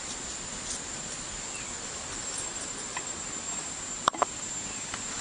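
A steady high insect whine over a constant hiss, with a few light ticks as chopped chili is dropped onto raw chicken wings in a clay pot. Two sharp clicks come close together about four and a half seconds in.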